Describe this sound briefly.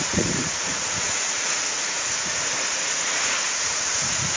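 Tall waterfall pouring into a shallow rocky pool: a steady rush of falling water.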